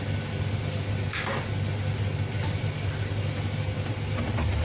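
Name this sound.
salt shaker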